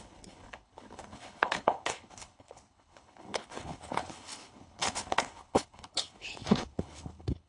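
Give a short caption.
Clear plastic lid of a deli food container being pried and lifted at its edge: irregular crackling and sharp plastic clicks and snaps.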